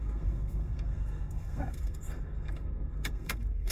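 2013 Mercedes-Benz GLK 250 BlueTEC's four-cylinder diesel engine idling, a steady low rumble heard inside the cabin, cut off abruptly at the very end. A few sharp clicks come just before it stops.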